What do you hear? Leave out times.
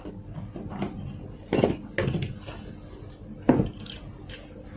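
Gold-plated jewellery being handled and set down: scattered light clicks and clinks, about nine in all.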